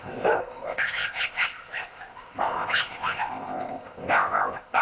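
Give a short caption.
Dogs barking and yipping in short, sharp bursts as they play-fight.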